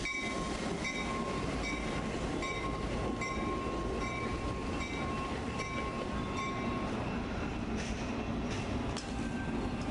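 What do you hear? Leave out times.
Metra commuter train of bi-level gallery cars coming to a stop at the platform.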